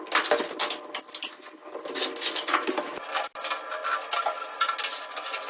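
Laminate planks being set down and clicked together on foam underlay: irregular light taps, clicks and short scrapes.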